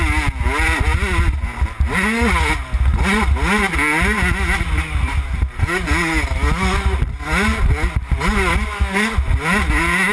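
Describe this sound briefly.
2011 Yamaha YZ125's 125 cc single-cylinder two-stroke engine being ridden hard, revving up and down with each throttle and gear change.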